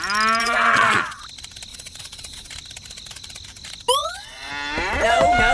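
A long, low animal call lasting just over a second, dropping away at its end. About three and a half seconds in there is a quick rising glide, and near the end more wavering pitched calls begin.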